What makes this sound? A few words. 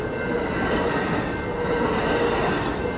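train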